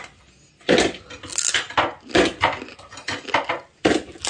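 Frozen tilapia fillets dropped one by one into a plastic bowl: a series of six or seven hard knocks and clatters.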